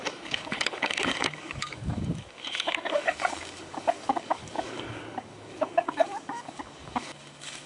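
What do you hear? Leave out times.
Chickens clucking in short calls as they peck at a pile of bolted spinach leaves.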